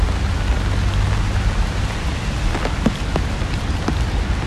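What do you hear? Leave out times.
Steady rain falling on pavement.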